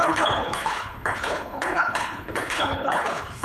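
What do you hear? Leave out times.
Table tennis rally.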